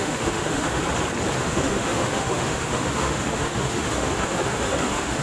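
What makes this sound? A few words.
waterfall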